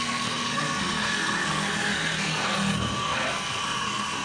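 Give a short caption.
CNC metal spinning machine running: the spindle turns a sheet-metal workpiece clamped between mandrel and tailstock, giving a steady mechanical whir with a constant high whine.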